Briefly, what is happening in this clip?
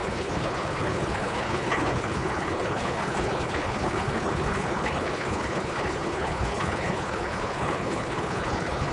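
Steady rain falling, an even hiss of drops that holds constant with no break.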